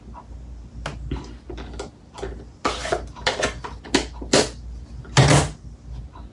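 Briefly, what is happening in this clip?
Plastic ink pads being snapped shut and set aside: a run of light plastic clicks and taps.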